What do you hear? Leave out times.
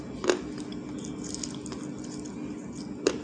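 Close-up crunching and chewing as a person bites into a hard, brittle white stick.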